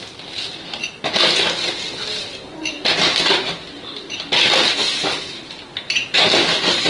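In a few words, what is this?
paper bag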